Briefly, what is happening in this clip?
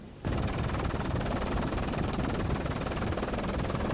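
Helicopter running, heard from on board.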